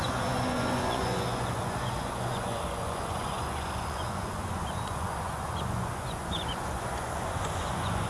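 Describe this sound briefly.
Foam delta-wing model airplane's motor and pusher propeller droning steadily as it flies.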